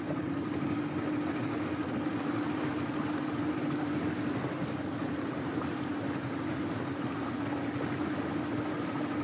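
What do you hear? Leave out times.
Boat motor running steadily under way, with water noise.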